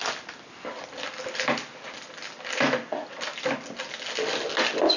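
Hands handling a cardboard box and its cardboard packing insert: scattered light rustles and knocks, the loudest about three seconds in.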